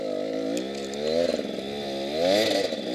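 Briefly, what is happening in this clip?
Enduro motorcycle engine revving up and down in surges as the rider works it over rough ground.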